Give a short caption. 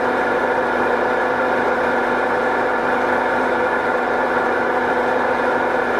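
Zanussi ZWF 1621 W front-loading washing machine spinning at high speed, a loud steady drone with several whining tones from its badly worn drum bearings.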